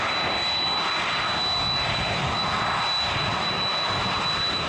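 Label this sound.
jet engine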